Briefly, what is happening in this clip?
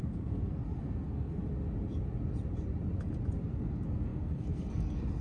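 Steady airliner cabin noise beside the wing of a descending Airbus A319: a deep, even rumble of engine and airflow.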